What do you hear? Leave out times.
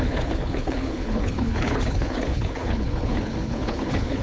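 Polygon Siskiu N9 full-suspension mountain bike descending a dirt trail at speed, tyres rolling over dirt and dry leaves while the chain and frame rattle with constant small clicks, over a steady rumble of wind on the bike-mounted camera's microphone.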